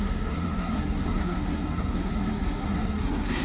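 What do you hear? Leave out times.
Diesel engine of a 2016 Western Star 4900SF dump truck running.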